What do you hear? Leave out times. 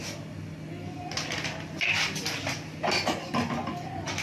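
Wooden chopsticks clicking and knocking against a glass bowl several times.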